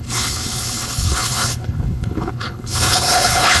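Aerosol can of throttle body cleaner spraying in two hissing bursts: one of about a second and a half just after the start, and a second starting about three seconds in.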